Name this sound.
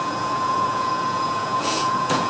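funicular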